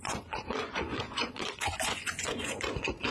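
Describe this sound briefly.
Close-miked crunching and chewing of a green chili pepper, with many sharp crisp bites and wet mouth sounds.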